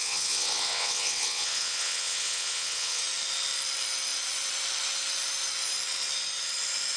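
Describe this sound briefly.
Electric angle grinder running, its abrasive and sanding discs grinding the faces of a steel axe head: a steady motor whine under a hissing scrape of disc on steel.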